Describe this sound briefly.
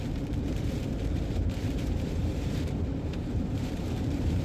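Steady road noise of a vehicle driving on a wet motorway in the rain: a low rumble with the hiss of rain and wet tyres, unchanging throughout.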